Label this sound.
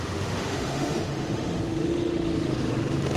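road traffic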